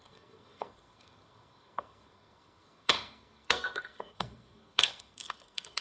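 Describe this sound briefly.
Hatchet splitting small pieces of firewood into kindling on a wooden chopping block.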